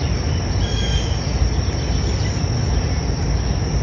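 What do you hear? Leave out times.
Outdoor ambience: a steady high insect drone, typical of crickets.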